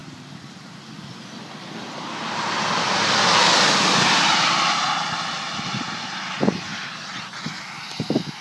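2002 Ford Mustang driving past at about 65 mph: engine and tyre noise swell over a few seconds, peak about three and a half seconds in, then fade away with a drop in pitch. A short sharp knock comes about six and a half seconds in.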